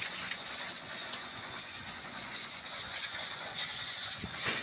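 Pressure washer's water jet blasting against the bus's exposed engine bay and steering box: a steady hiss with irregular spatter as the spray hits the metal.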